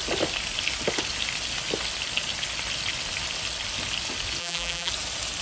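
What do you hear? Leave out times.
Tomatoes, cilantro and green chilies sizzling in oil in a frying pan: a steady frying hiss with many small crackles and pops.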